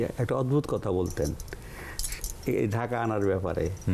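A man's voice, talking and laughing in short bursts.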